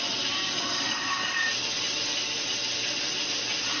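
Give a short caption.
Bandsaw cutting a small block of wood, its blade running steadily through the cut.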